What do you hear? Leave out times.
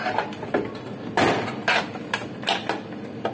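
Plastic casing parts of an HP LaserJet P1005 printer clicking and knocking as they are pried and unclipped with a screwdriver. The clicks come irregularly.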